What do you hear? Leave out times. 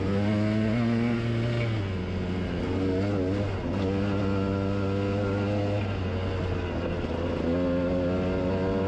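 Dirt bike engine under way, its pitch repeatedly climbing and dropping as the throttle is worked through the trail riding.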